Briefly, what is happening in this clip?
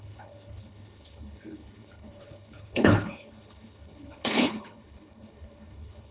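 Spatula tapping and scraping against a flat griddle (tawa) as an omelette fries: scattered sharp clicks and knocks.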